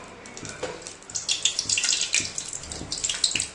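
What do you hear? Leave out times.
Hot oil crackling and spitting in a kadai as mustard seeds and dal are tempered.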